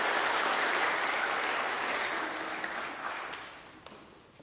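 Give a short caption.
Audience applause.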